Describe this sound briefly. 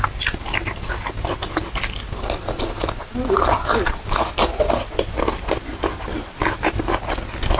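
Close-miked chewing and crunching of a mouthful of food, with many irregular sharp clicks.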